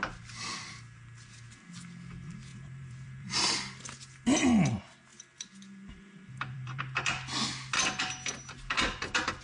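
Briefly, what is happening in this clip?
Metal clinks, taps and thunks of a hand tool and bolts against a rear hub bearing assembly as it is fitted to the knuckle.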